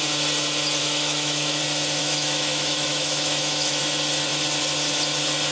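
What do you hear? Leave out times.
A few light clicks and knocks.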